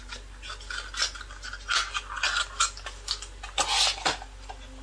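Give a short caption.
Small packs of spare drone propellers being handled and lifted out of a foam-lined hard case.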